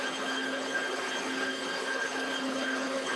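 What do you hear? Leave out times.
Corded electric leaf blower running steadily, a constant high whine over the rush of air, as it blows dust off the floor.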